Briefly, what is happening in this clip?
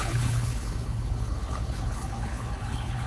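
Radio-controlled speedboat's motor whining at a steady high pitch at speed.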